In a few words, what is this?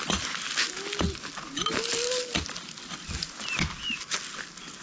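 knocks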